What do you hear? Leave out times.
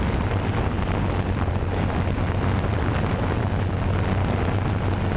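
Small quadcopter drone's motors and propellers running steadily, heard from the drone's own camera as a loud, unchanging hum with a hiss over it.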